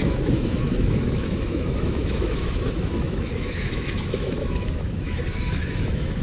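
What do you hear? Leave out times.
Wind buffeting the microphone over the wash of small waves on rocks, a steady low rumble, with a few faint higher rasping patches.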